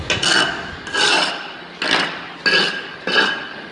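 Steel trowel scraping and spreading wet cement mortar on a marble slab, in about five separate strokes less than a second apart.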